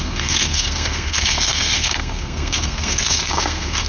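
Hands rustling and crinkling paper, a torn-edged book page among it, in irregular soft crackles.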